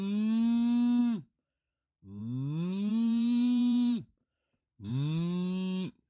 Sound effects > Animals
TOONAnml-Samsung Galaxy Smartphone, CU Kazoo, Imitation, Cow Moo Nicholas Judy TDC
A kazoo imitating a cow mooing.